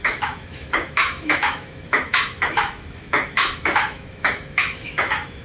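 Table tennis rally: a celluloid ball struck back and forth by rubber-faced paddles and bouncing on the table, a quick run of sharp ball clicks, about three a second, often in close pairs of hit and bounce.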